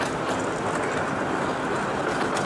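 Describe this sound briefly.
Diesel locomotive of a 15-inch gauge railway running with a steady engine hum that starts abruptly and slowly fades as the train moves off.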